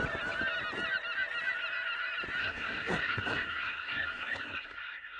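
A flock of birds calling, many short overlapping calls at once, fading out near the end.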